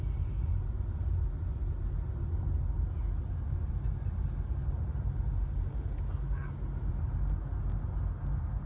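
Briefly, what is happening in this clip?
Car driving slowly with a window open: a steady, loud low rumble of wind buffeting the microphone over the car's tyre and road noise.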